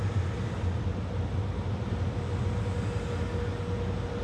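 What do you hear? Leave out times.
Airbus A320 full flight simulator running.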